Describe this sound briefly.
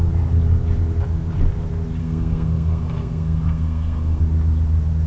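A steady engine-like running hum throughout.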